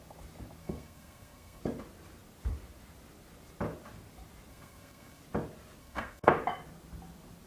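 Wooden rolling pin knocking and rolling on a wooden board as dough is rolled out: about seven separate knocks, spaced about a second apart, the loudest about six seconds in.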